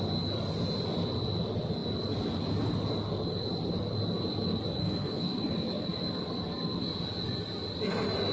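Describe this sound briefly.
Core-filled pillow snack production machinery running: a steady machine din under a constant high-pitched whine.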